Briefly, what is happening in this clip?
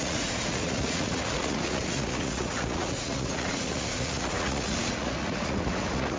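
Steady wind rushing over the microphone, over the engine and tyre noise of travelling close behind a moving intercity bus.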